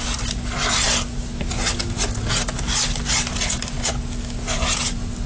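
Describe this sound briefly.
A spoon stirring glue slime in a bowl.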